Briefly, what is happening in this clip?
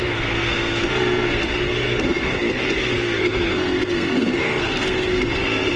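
MC250 dirt bike engine running under the rider, its revs rising and falling over and over with the throttle on slow trail riding. Wind rush on the uncovered microphone runs underneath.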